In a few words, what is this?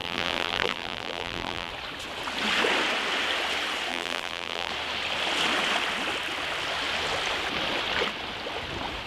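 waves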